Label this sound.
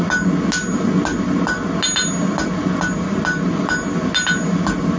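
hammer on anvil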